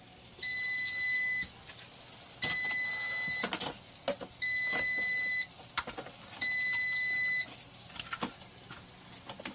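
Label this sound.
air fryer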